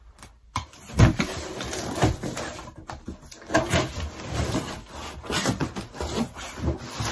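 Large cardboard box being handled and opened: irregular scraping and rustling of cardboard with scattered dull knocks.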